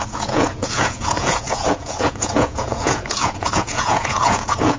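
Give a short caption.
Bites and chewing of soft, powdery blue flavoured freezer frost, close to the microphone: a dense run of fine, crisp crunches with a fresh bite every so often.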